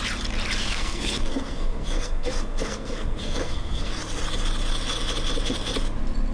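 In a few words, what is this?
pouring liquid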